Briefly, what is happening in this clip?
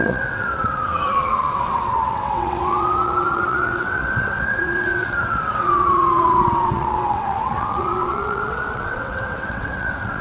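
Emergency vehicle siren sounding a slow wail: the pitch climbs quickly.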